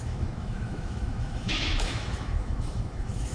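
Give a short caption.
Low room tone with faint handling noises from hands at a roller shade's headrail.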